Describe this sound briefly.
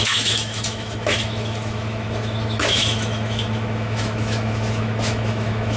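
A few light knocks and clatters of a small plastic basket on a wooden floor as it is set down and nudged by a dog.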